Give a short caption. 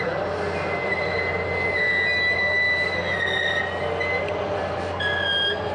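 Railcars of a passing freight train rolling by, their steel wheels squealing against the rails in long, steady, high-pitched tones over a continuous rumble.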